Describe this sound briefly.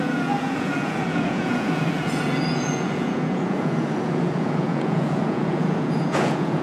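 DART light rail train (Kinki Sharyo cars) pulling into the station and slowing to a stop: a steady rumble of wheels on rail.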